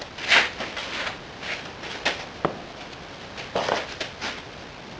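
Moulding sand being scooped from a plastic tub and dropped by hand into a metal moulding flask: a scattered series of short rustles and soft taps, the loudest about half a second in.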